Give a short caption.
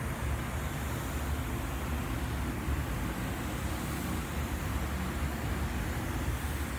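Gravity-feed air spray gun hissing steadily as it sprays paint, over a steady low rumble. The hiss drops out briefly a few times, as the trigger is let off between passes.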